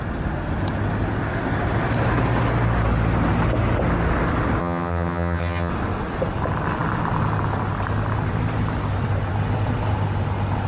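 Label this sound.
truck engine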